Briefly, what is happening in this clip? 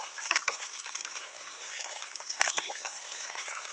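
Double-bladed kayak paddles dipping and pulling through calm river water in a string of short strokes, with splashing and dripping from the blades.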